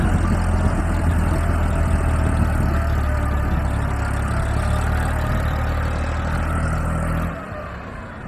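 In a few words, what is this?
engine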